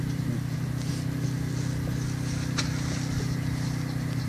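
A steady low engine-like hum made of several even tones, with one sharp click a little under three seconds in.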